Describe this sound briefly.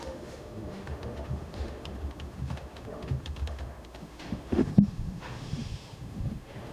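Pool hall ambience.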